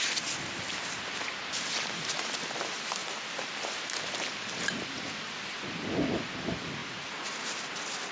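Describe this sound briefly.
Dry bracken fronds and twigs rustling and crackling as someone brushes and crawls through a fern-thatched shelter, with many small irregular snaps over a steady hiss.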